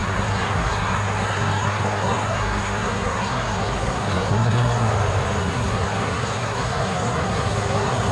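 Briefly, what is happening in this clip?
Neighbourhood outdoor ambience: a steady low hum.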